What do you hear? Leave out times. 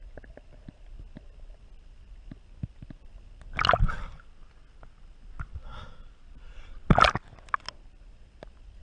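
Water gurgling and sloshing around a swimming diver, heard underwater and muffled, with four sudden loud knocks or splashes.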